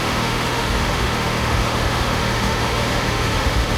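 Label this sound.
motorcycle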